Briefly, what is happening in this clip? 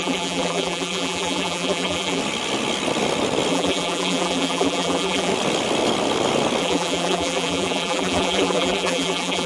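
Bicycle rolling along an asphalt path: steady tyre and wind noise with a continuous high buzz, typical of the rear hub's freewheel ratchet clicking rapidly.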